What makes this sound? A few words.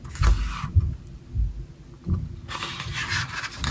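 page turning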